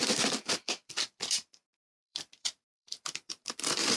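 Cardboard shipping box being opened by hand: two stretches of dense scraping and tearing noise, one at the start and one near the end, with quick scattered clicks and taps between them.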